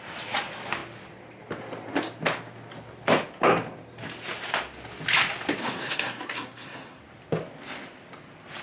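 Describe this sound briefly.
Bubble wrap and clear plastic sheeting crinkling in irregular crackling bursts as they are handled and pulled away from a cardboard box.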